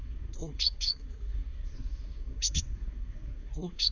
Luttons, UK - blue tit foraging ...
Blue tit foraging ...variety of calls in a variety of pitches ... bird calls from great tit ... blackbird ... wood pigeon ... lavalier mics in parabolic ... background noise ... including a bird scarer ...